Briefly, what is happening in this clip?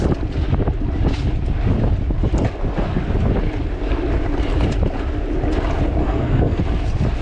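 Wind buffeting an action camera's microphone during a mountain-bike ride, a steady rumble under the rattles and knocks of the bike over rough trail.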